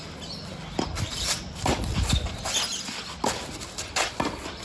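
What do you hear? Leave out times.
Tennis rally on a clay court.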